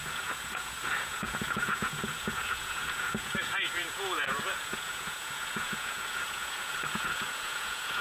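A bicycle rolling along a rough tarmac lane, heard from a camera on the bike: irregular clicks and knocks of the bike and mount rattling over the road surface over a steady hiss, with a faint steady high whine. A brief voice is heard about three and a half seconds in.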